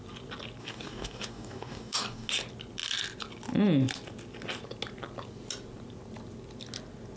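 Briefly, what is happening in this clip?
Close-miked eating of snow crab and lobster meat: chewing and sharp, scattered lip smacks and clicks.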